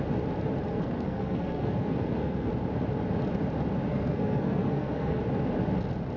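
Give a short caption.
Steady engine and road noise from a vehicle driving along a highway.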